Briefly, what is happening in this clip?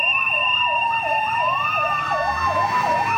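Several emergency vehicle sirens from fire engines and an ambulance sound at once and overlap. A fast warbling siren runs throughout.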